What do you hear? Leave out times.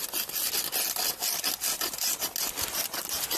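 Ice climbing heard close up: scattered scraping, crunching and small knocks of ice tools and crampons on waterfall ice.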